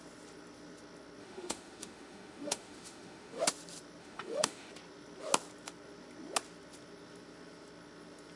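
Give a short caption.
A handler's tongue clucks to a horse.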